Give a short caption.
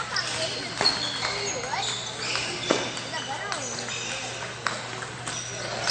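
Table tennis balls clicking off paddles and tables in rapid, irregular strokes during rallies, several tables at once, over the steady chatter of voices in a large hall.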